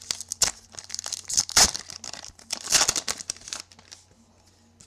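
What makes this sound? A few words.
plastic wrapper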